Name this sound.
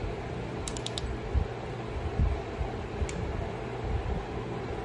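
ratchet wrench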